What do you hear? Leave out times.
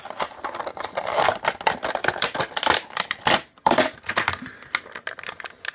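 Clear plastic blister packaging being handled and pried open, crackling with many sharp, irregular clicks as hands work a small toy wagon out of it.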